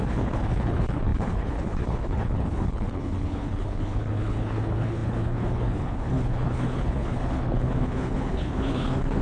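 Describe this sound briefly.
Bajaj Pulsar 180's single-cylinder engine running under way, its note climbing in pitch several times as the bike accelerates, under heavy wind and road rush.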